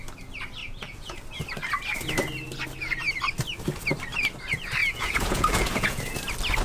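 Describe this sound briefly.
A flock of young chickens cheeping and clucking, many short high calls overlapping throughout.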